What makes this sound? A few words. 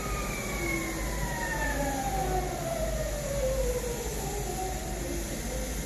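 electric locomotive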